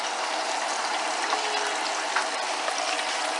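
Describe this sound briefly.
Hot oil sizzling steadily in a pan as pieces of catfish and onion fry, with small scattered pops.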